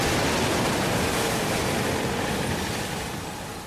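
A van carrying a large, partly filled water tank capsizing in a corner, thrown over by the sloshing water: a loud rushing noise that swells just before and fades slowly over about four seconds.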